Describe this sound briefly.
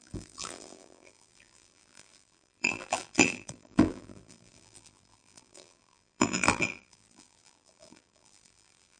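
Ceramic mugs being washed by hand in a stainless steel sink.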